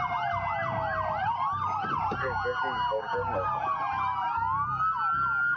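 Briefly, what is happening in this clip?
Several police car sirens sounding at once: some on a fast yelp, sweeping rapidly up and down, and one on a slow wail that falls and rises again.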